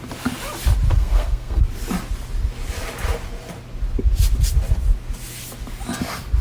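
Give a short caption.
Handling noise at a desk: irregular soft low thumps and brief rustling scrapes, with a few small clicks, over a steady low hum.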